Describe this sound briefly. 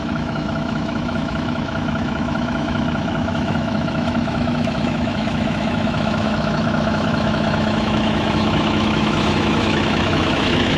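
Diesel engine of a Hitachi EX5500-5 mining excavator running steadily.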